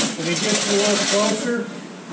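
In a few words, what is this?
mechanical clatter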